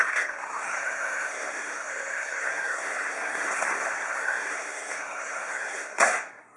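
Electric motor and gears of a radio-controlled truck on a Tamiya chassis whining as it drives, the pitch rising and falling with the throttle. A single sharp knock comes about five and a half seconds in, and after it the sound is quieter.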